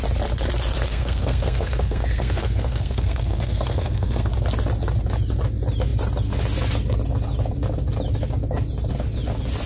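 Domestic pigeons pecking grain from a tray: a dense, continuous patter of quick taps over a low steady rumble.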